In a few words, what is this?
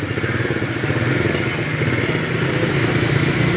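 electric motor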